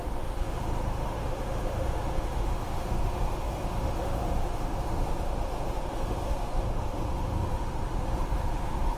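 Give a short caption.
Motorcycle engine running steadily under a heavy low rumble.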